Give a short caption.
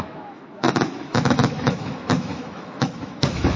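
Aerial firework shells bursting overhead in a rapid series of sharp bangs, some in quick clusters of reports.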